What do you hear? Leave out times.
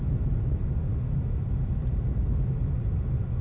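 Steady low rumble of engine and tyre noise inside a moving car's cabin, picked up by a 1985 consumer camcorder's microphone.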